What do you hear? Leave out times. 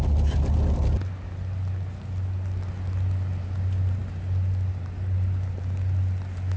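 Low engine and road rumble inside a moving Hummer.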